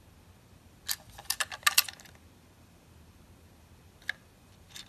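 Light clicks and taps of hard plastic as a Plarail toy Shinkansen car is handled and turned in the hands: a quick run of about eight clicks about a second in, a single click later and a few more near the end.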